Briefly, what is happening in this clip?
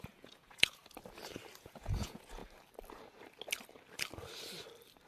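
People eating rice by hand off banana leaves.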